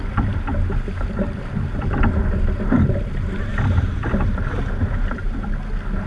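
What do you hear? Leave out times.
Wind gusting over a deck-mounted camera on a racing sailboat under way, with water rushing and splashing along the hull.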